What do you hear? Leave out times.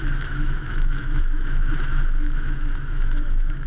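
Ford F-150 pickup driving along a snow-covered road, heard from a camera mounted outside on its hood: a steady low rumble of wind and road noise with a band of hiss above it.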